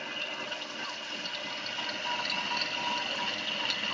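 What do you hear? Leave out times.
Water-cooled circular saw blade of a stone CNC router cutting a stone slab: a loud, steady, high-pitched grinding hiss.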